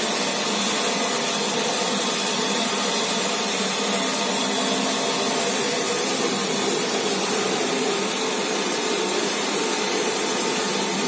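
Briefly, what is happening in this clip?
Band saw of a manual hand-towel paper cutting machine running steadily, its blade cutting through stacks of folded paper hand towels, a constant machine whine with no pauses.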